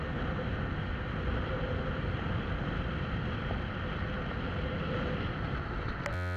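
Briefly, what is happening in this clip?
Motorcycle cruising at road speed: a steady rush of wind over the microphone mixed with the engine's even hum.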